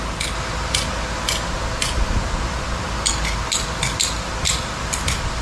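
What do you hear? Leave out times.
Steady hum and low rumble of an inflatable slide's electric blower.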